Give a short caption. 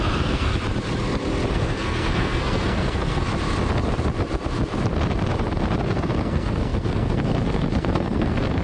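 Go-kart engine running hard at racing speed, its note wavering up and down through the corners, under heavy wind noise on the onboard camera's microphone.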